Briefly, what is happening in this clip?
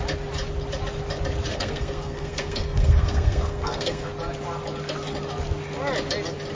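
Indistinct background voices over a steady low hum.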